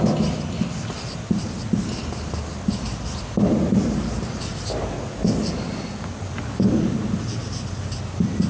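Marker pen writing on a whiteboard: faint, short strokes and taps, about eight of them spread unevenly, as letters are written.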